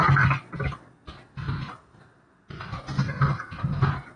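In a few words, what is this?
voice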